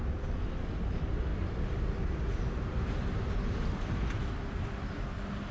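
Steady outdoor background noise: a low, unbroken rumble with a lighter hiss above it and no distinct events.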